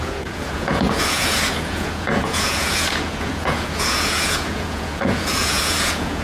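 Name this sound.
hand plane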